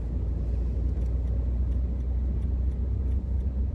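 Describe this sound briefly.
Car engine and tyre noise heard from inside the cabin while driving: a steady deep rumble.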